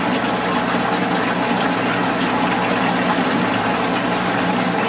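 Saltwater reef aquarium's water circulation running steadily: a constant rush and trickle of moving water with a low, even hum underneath, typical of the tank's pump and filtration.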